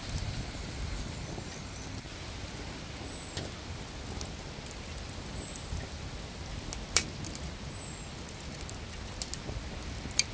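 Grilled, sauce-glazed chicken thigh being pulled and torn apart by hand, with a few sharp crackles from the skin and meat. Under it runs a steady low wind rumble, and a short high falling whistle sounds every couple of seconds.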